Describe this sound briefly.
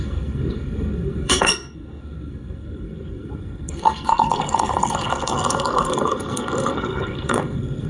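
Glass and metal clinks and clicks: a clip-top glass jar and its wire clasp being handled, and a metal spoon knocking against glass as candied kumquats in syrup are spooned out.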